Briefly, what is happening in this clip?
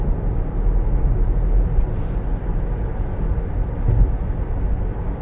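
Steady low rumble of tyre and road noise inside a moving car's cabin at cruising speed.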